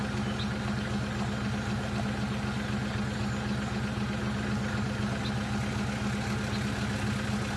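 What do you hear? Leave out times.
A four-wheel drive's engine running steadily at low revs as the vehicle crawls down a bank and into a shallow river crossing.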